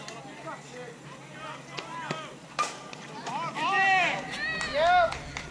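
A single sharp crack of a bat hitting a softball, followed by loud, excited shouting from several high young voices.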